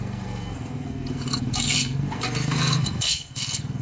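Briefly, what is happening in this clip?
Galvanized steel channel pieces clinking and scraping against each other and the concrete floor as they are fitted into a rectangular frame: several sharp metallic knocks.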